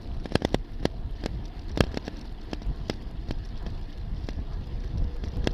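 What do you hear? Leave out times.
Riding noise of a road bicycle on asphalt, picked up by a bike-mounted camera: a steady rush of wind on the microphone and tyre noise, with frequent sharp clicks and rattles.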